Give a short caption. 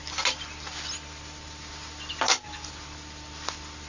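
A handful of separate sharp clicks and knocks from a hot glue gun and small earring parts being handled and set down on a workbench.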